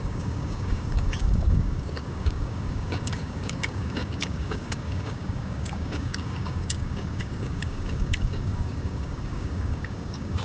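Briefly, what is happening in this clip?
Someone eating with a metal spoon from a plate: scattered sharp clicks and scrapes of the spoon and chewing sounds, over a steady low rumble.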